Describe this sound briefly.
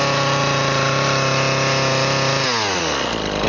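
Stihl two-stroke chainsaw held at high revs at a steady pitch.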